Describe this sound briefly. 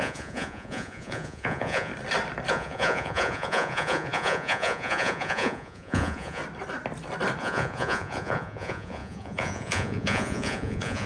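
Farrier shoeing a horse.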